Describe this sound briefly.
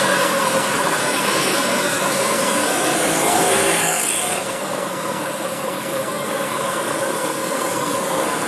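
Street traffic.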